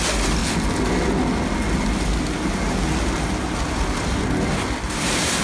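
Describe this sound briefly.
Cardboard shipping box being tipped over and handled on a wooden workbench.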